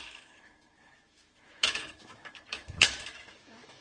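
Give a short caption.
Scattered knocks and rustling from a toddler rummaging among packets and shelves in a pantry.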